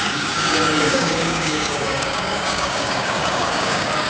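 Steady hubbub of a large hall, with faint voices talking in the background.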